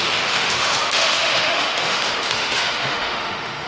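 Inline hockey play in an echoing gym: skate wheels rolling on the wooden floor and hockey sticks tapping and clacking against the ball and floor during a scramble in front of the goal, over a steady din of the hall.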